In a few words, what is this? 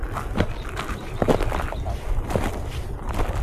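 footsteps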